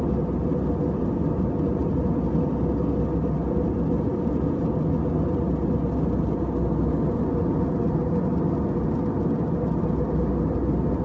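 A steady low rumble with a faint hum through it.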